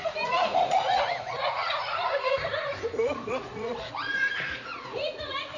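Children's and adults' voices calling out and laughing, no clear words, with high gliding child-like calls.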